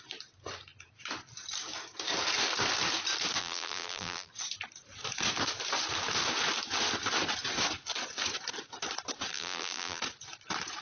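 Scissors snipping through a plastic courier mailer, with the plastic crinkling and rustling in irregular bursts as the package is cut and handled.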